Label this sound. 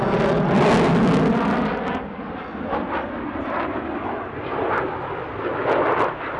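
jet engine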